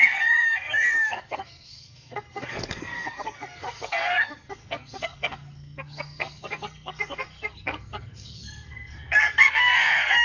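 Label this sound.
rooster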